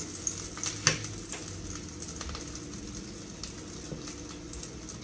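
Sliced sausage sizzling in a frying pan, with light clicks of a fork against the pan as pieces are turned and lifted out; the sharpest click comes about a second in.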